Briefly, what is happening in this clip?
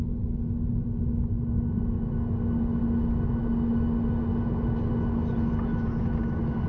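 Boeing 737-800 jet engines at taxi power heard inside the cabin.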